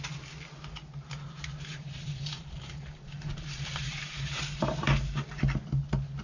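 Small screwdriver clicking and scraping against a small RC car part while working a bearing loose: faint scattered ticks, then a run of sharper clicks about four and a half seconds in. A steady low hum underneath.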